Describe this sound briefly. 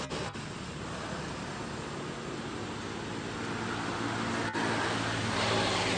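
Road traffic.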